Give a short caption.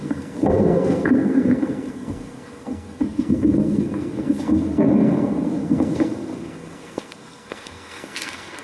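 Handling noise from a live stage microphone being moved and adjusted on its stand, heard through the hall's PA.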